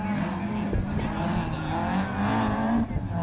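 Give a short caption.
Several autocross race cars' engines running hard on a dirt track, their pitch climbing and dropping back again and again as the drivers accelerate and change gear.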